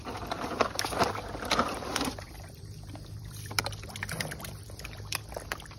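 Bluegill taking worms at the surface of a pond: quick, irregular lip-smacking pops and small splashes as they hit the top of the water.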